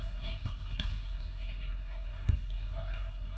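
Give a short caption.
Volleyball rally in a large gym hall.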